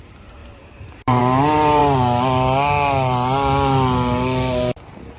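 Chainsaw running at high revs, its pitch wavering slightly as it works, cutting through a fallen tree's limbs. It starts abruptly about a second in and stops just as suddenly about a second before the end.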